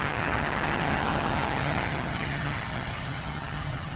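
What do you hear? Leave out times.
A road vehicle passing on the highway.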